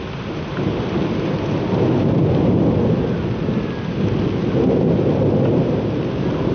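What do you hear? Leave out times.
Heavy rain falling steadily through a thunderstorm.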